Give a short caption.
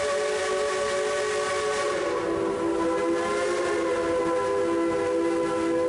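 Steam whistle of Cass Shay locomotive #11 blowing three blasts.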